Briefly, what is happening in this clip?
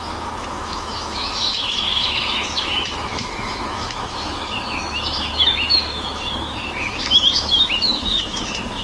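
Birds chirping and chattering in repeated bursts of quick, high calls over a faint steady background hum.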